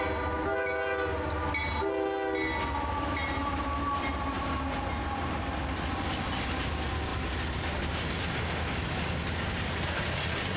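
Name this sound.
freight train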